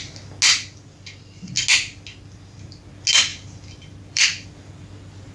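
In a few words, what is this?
clicks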